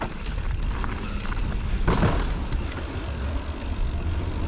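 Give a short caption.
Downhill mountain bike rolling fast over a dirt and gravel trail: tyre noise and rattling of the bike, with wind rushing over the microphone.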